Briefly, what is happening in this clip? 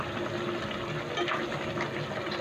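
Pot of chicken noodle soup with cabbage bubbling at a steady boil under a faint steady hum. A plastic spoon knocks against the pot a few times.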